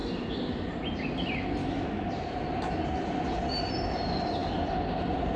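A steady mechanical running sound: a low rumble under a constant mid-pitched hum, growing slightly louder, with a few short high chirps over it.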